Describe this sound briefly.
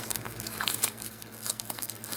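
Toy blind-pack packaging crinkling and tearing as it is handled and opened, a string of irregular sharp crackles.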